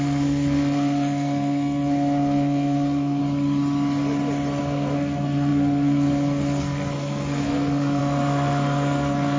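Vac-Tron vacuum excavator running steadily while its hose sucks water and mud out of a catch basin: a loud, constant-pitched drone.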